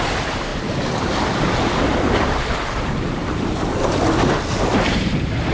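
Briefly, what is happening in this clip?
Steady wind buffeting the microphone over a choppy sea, with the wash of waves around the boat.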